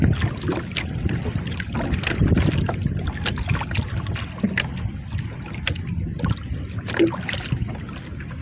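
Wind buffeting the microphone while small waves slap and knock against a small outrigger boat's hull, with scattered sharp knocks and one louder thump about two and a half seconds in.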